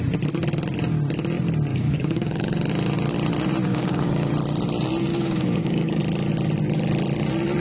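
Four-stroke 200 cc underbone drag bike engines revving at the start line, held at high revs with small dips, then rising again near the end.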